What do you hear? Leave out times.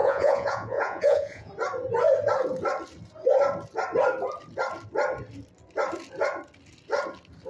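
Many dogs in neighbouring shelter kennels barking continuously, their barks overlapping.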